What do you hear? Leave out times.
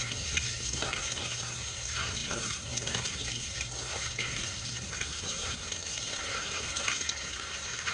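Water sloshing and splashing inside a washing machine drum as the wet clothes churn.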